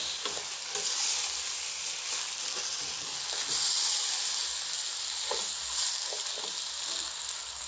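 Washed rice being stir-fried with a wooden spatula in a hot stainless-steel pot of oil: a steady sizzle with the grains scraping as they are turned, and a few sharp knocks along the way.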